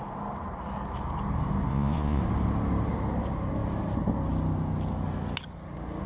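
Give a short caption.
Motor traffic running, with engine drones that slowly rise and fall.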